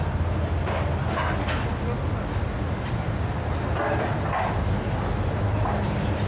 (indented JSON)
{
  "title": "Schonbrunn, kitchen under birdhouse, Vienna",
  "date": "2011-08-18 14:48:00",
  "description": "kitchen sounds under an exotic bird house",
  "latitude": "48.18",
  "longitude": "16.30",
  "altitude": "197",
  "timezone": "Europe/Vienna"
}